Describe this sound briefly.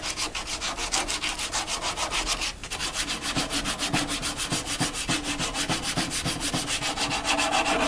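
Sandpaper wrapped around a brush handle being rubbed by hand inside the curve of a pine handle: faint, quick and regular back-and-forth sanding strokes.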